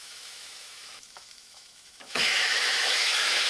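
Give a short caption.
Marinated snowshoe hare pieces searing in a hot cast iron frying pan.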